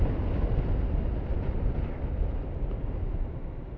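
Wind buffeting the microphone of a helmet camera on a moving scooter: a deep, steady rumble that eases off gradually toward the end.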